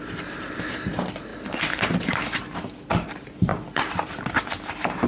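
Handling a Zippo lighter and its small cardboard box: a soft rustle of packaging, then half a dozen sharp clicks and knocks of the lighter and box being handled.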